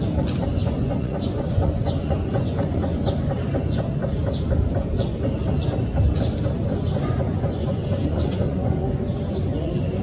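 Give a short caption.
Outdoor ambience.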